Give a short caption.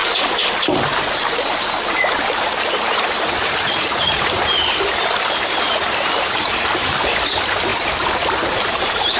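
Steady trickling of running water, with a few light knocks and short, high chirps now and then.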